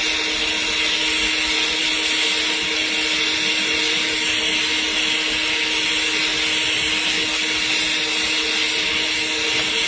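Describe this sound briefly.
TIG welding arc burning steadily during a capping pass on pipe: a continuous hiss with a steady hum under it.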